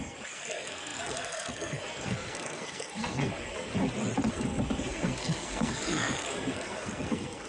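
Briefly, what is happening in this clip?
Small waves lapping and slapping against a small boat's hull, with irregular soft knocks and a few sharp clicks.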